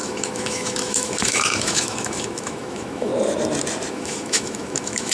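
Thickening glue-based slime being stirred and pulled in plastic bowls with wooden craft sticks: faint, scattered sticky clicks and squishes.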